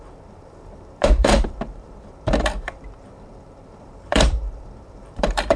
Sound effects > Objects / House appliances
COMTelph-Blue Snowball Microphone, CU Landline Pushbutton, Pick Up, Hang Up, Slam Reciever Nicholas Judy TDC
A landline pushbutton telephone picking up, hanging up and slamming the reciever.